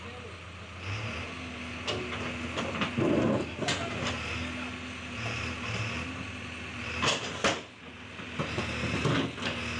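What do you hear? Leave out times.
JCB backhoe loader's diesel engine running at raised revs while the bucket works.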